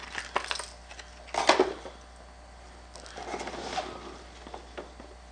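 Handling noise from a jointed plastic topwater lure, the Lunkerhunt Link, being taken out of its clear plastic package: scattered small clicks, clinks and rustles, the loudest about one and a half seconds in.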